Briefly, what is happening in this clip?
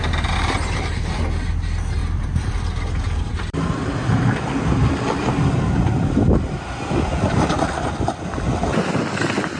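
Jeep Wrangler engine running low and steady as it crawls over slickrock.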